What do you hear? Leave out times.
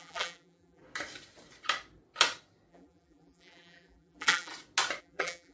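Blended frozen fruit being scooped out of a blender jug into a glass bowl, with a utensil knocking and scraping against the jug and bowl.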